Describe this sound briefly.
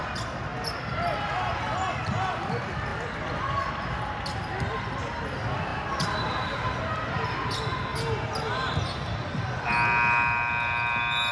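Basketball game sounds in a large gym: a ball bouncing on the hardwood court amid the chatter of spectators and players.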